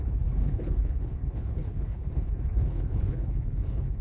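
Steady low rumble of a vehicle driving along a road: engine and road noise.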